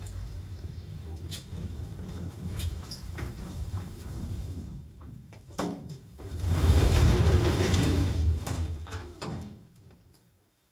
Sound effects > Other mechanisms, engines, machines
MACHElev Opening-Closing-Close Up GILLE DüSSELDORF Zoom H3VR 2025-11-27 BFormat 1.1 16
Ambisonics Field Recording converted to B-Format. Information about Microphone and Recording Location in the title.
3D, ambisonics, binaural, elevator, spatial